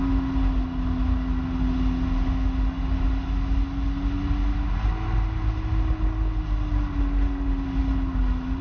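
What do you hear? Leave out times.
Personal watercraft engine running at speed, its tone holding steady with a few brief rises and dips as the throttle eases and opens. A low rumble of wind and water runs beneath it.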